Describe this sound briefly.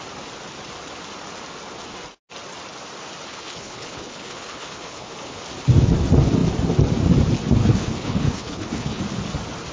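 Heavy rain falling steadily.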